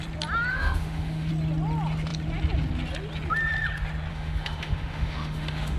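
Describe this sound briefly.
Children's voices calling out faintly at a distance, a few short rising-and-falling calls, over a steady low hum and rumble.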